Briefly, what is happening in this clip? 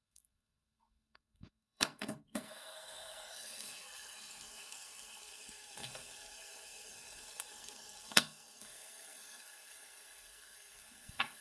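A steady whirring from a small light-up toy in motion on a hard table.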